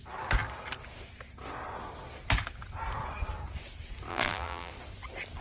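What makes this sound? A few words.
axe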